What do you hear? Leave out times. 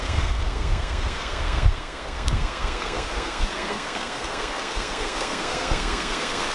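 Shallow floodwater rushing over mud and gravel in a steady hiss.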